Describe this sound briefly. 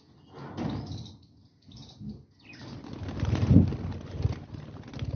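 Budgerigars flapping their wings in a cage, in irregular bursts of fluttering.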